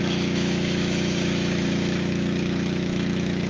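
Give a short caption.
Engine-driven water pump running steadily while pushing a water jet from a hose, with a steady hiss over the engine note.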